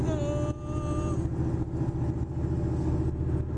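Steady low hum of a running vehicle, with a short held pitched note, sung or from a radio, about half a second in.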